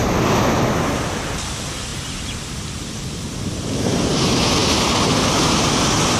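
Ocean surf breaking and washing up the beach: the wash eases off in the middle, and another wave breaks about three and a half seconds in. Wind buffets the microphone with a low rumble underneath.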